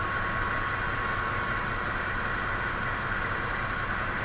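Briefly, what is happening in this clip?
GE CM20EMP (CC 206) diesel-electric locomotive's diesel engine running steadily, heard up close beside the engine compartment, a low rumble with a steady high whine over it.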